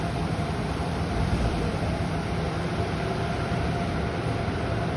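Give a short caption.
PDQ LaserWash 4000 touchless car wash machinery running steadily.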